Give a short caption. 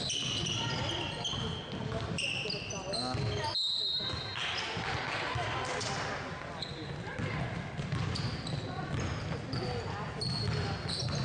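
Live basketball game in a large gym: a basketball bouncing on a hardwood court, sneakers squeaking in short high chirps, and indistinct shouts from players and coaches.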